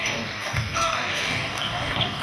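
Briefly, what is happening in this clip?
Basketball bouncing on a hardwood gym floor as it is dribbled, over the chatter and calls of players and spectators.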